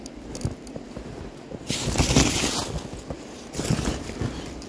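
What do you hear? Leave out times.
Footsteps crunching through deep fresh snow, irregular muffled crunches.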